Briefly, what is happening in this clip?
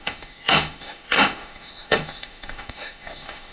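Lenovo IdeaPad 3 laptop's bottom cover being pressed back on, its clips snapping into place with three sharp clicks, the first the loudest, and faint ticks between.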